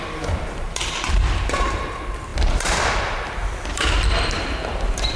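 Badminton rally in a large gym hall: sharp cracks of rackets striking the shuttlecock about once a second, echoing, with footfalls thudding on the wooden court floor. Short high squeaks near the end, typical of court shoes skidding on the floor.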